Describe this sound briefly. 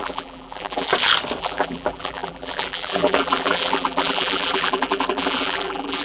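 Clear plastic bag crinkling and rustling in uneven bursts as it is pulled off a rubber gas hose.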